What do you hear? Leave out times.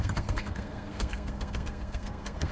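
Computer keyboard clicking: a scatter of light, irregular key taps.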